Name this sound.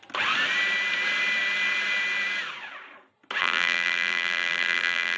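food processor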